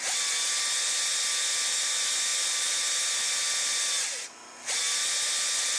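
Stanley hydraulic chainsaw run wide open twice, a steady high-pitched whine of motor and chain: once for about four seconds, then again after a short break. Each run drops in pitch as the saw spools down on release, with a lower steady hum underneath.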